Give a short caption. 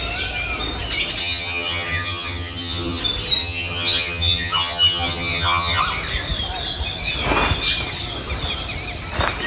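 Many birds calling with chirps and whistles in an early-morning chorus, over a steady, pulsing high-pitched chorus of insects.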